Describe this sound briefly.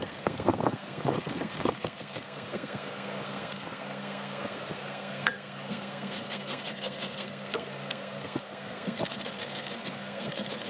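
A carrot being grated on a flat stainless-steel grater.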